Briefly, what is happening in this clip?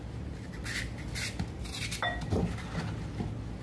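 Apple being sliced by hand with a paring knife over a glass bowl: soft cutting and rubbing sounds, with a few sharp, briefly ringing clinks against the glass.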